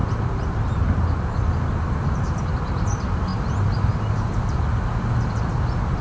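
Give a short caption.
Outdoor field ambience: wind rumbling on the microphone, with faint bird chirps scattered through.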